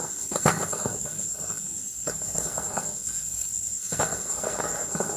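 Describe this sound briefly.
Reformed gym chalk block being crushed by hand.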